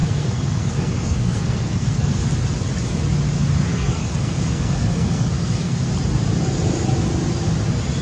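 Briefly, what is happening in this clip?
A steady low rumble of outdoor background noise.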